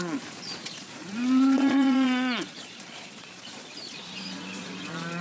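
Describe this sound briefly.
Black and black baldy steers mooing: three long moos.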